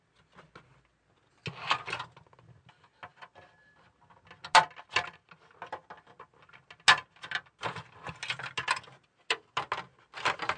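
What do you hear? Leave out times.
Plastic scale-model ship hull parts and sprue being handled, rubbing and clattering.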